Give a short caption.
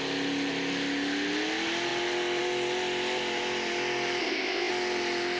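Engine of a mini pulling tractor running hard under load as it drags a pulling sled.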